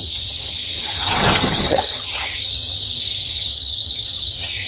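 Steady, high-pitched chorus of forest insects. A brief rustle comes about one and a half seconds in.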